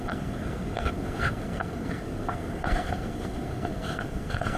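Scattered light scratches and clicks of a cat moving about and pawing at a blanket on carpet, the sharpest about three seconds in.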